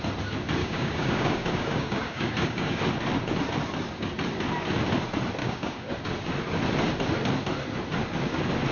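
Steel coal hopper cars of a freight train rolling past close by: a steady, loud rumble of steel wheels on rail, with a run of clicks as the wheels pass over rail joints.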